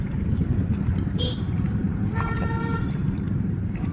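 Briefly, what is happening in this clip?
Vehicle horns honking in three short blasts, over a steady low rumble.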